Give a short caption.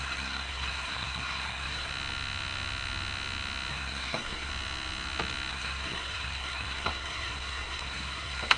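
Steady electrical hum and hiss of a desktop microphone's noise floor, with about seven brief sharp clicks spread through it.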